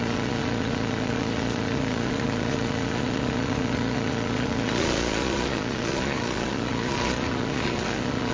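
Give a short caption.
Forest Master FM6DD compact wood chipper's 6.5 hp four-stroke petrol engine running steadily at speed.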